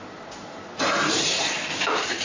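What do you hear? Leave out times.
Water gushing from a bare shower arm into a plastic bucket as newly plumbed copper shower pipework is run.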